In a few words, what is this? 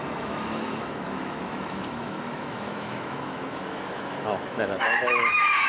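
rooster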